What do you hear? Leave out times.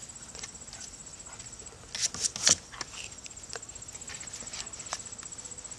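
Insects trilling steadily with a fast, high pulse, under light scuffles, clicks and rustles of puppies playing on grass.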